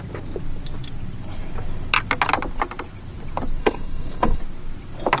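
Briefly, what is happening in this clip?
Scattered clicks, knocks and small rattles of a BMW N54's plastic coolant-hose quick-connect fitting being pried and worked loose by hand, over a steady low rumble.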